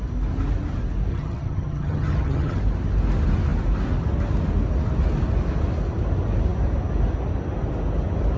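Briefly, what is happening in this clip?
New York City Subway B train running along the track, heard from inside the car.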